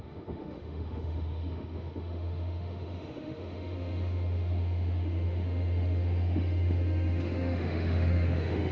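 Arriva GTW-D diesel-electric multiple unit approaching a level crossing, its engine drone and running noise growing steadily louder. A regular low pulsing starts near the end as the train reaches the crossing.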